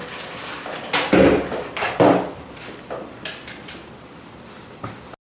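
Several sharp knocks and thumps of things handled on a desk, the loudest about one and a half seconds in, followed by a few lighter clicks; the sound cuts off suddenly near the end.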